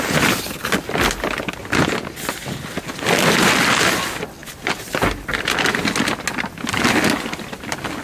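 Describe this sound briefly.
Nylon dry bag and stuff sacks rustling and crinkling in irregular bursts as camping gear is unpacked and a blanket is pulled out, with a few short knocks of items set down on the wooden deck.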